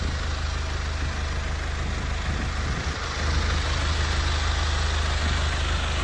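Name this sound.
bus engine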